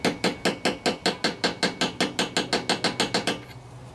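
Quick, even hammer taps on a steel socket used as a driver, seating a new crankshaft oil seal into a Tecumseh lawnmower engine, about seven taps a second, stopping after about three and a half seconds.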